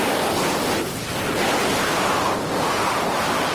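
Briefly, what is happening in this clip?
Rushing wind buffeting the microphone during fast speedflying flight, a loud steady roar of air.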